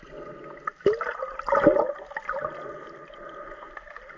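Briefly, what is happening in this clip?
Muffled underwater sound picked up by a submerged camera: water gurgling and bubbling, with irregular knocks and low thumps as the snorkeler stirs up the sandy, seagrass-covered bottom.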